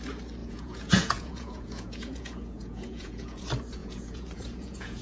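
Kitchen handling noise over faint room tone: a sharp knock about a second in and a softer one a couple of seconds later, as ingredients and utensils are handled for cream cheese frosting.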